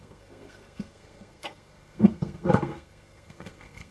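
Cast-iron sewing machine head being tipped on its hinges in its wooden base. A few separate knocks and clunks come through, the loudest about two and a quarter seconds in, followed by a short rattling clatter.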